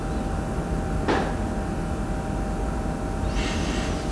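Steady low room hum with a faint steady tone, broken by a short brushing noise about a second in and a soft hiss near the end.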